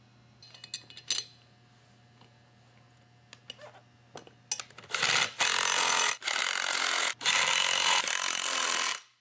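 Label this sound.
cordless drill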